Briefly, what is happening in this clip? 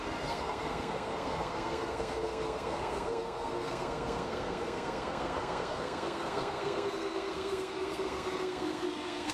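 Keio 7000 series electric train pulling away.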